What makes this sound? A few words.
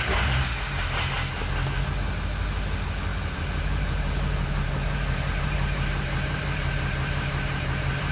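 diesel engine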